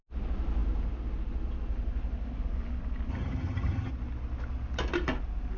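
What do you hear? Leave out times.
A steady low rumble.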